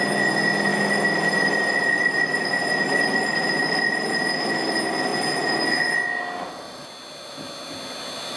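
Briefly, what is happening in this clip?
Bridge saw spindle driving a Lupato Drago rolling-finish head, its 2,000-grit abrasive roller running on wet marble: a steady high-pitched whine over a hiss.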